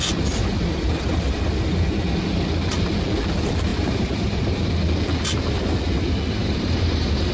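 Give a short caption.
Truck engine running and road rumble heard from inside the cab while driving, a steady low drone with a few light clicks or rattles.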